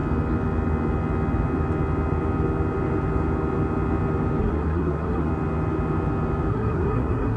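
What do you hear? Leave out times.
Steady cabin noise of an Airbus A320 in flight: the jet engines and rushing air running evenly, with several steady humming tones.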